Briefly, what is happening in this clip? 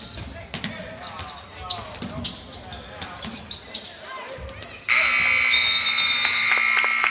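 Basketball dribbled on a hardwood gym floor amid crowd voices and shouts.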